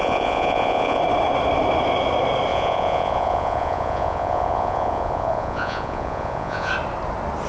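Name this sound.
breathing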